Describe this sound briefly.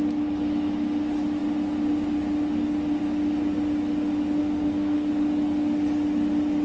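Handmade coil tattoo machines buzzing steadily as they run.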